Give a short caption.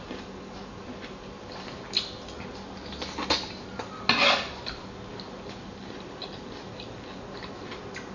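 Metal spoon clinking and scraping against a frying pan while food is scooped from it, in scattered sharp clicks that sometimes come in quick clusters of two or three, over a faint steady hum.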